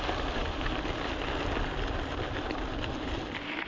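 Gravel bike tyres rolling fast over a loose gravel track, with wind rumbling on the chest-mounted camera's microphone. The deep wind rumble drops away near the end.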